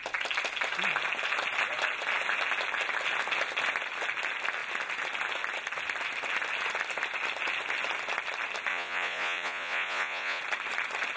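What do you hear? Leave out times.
Large theatre audience applauding, breaking out all at once and holding steady.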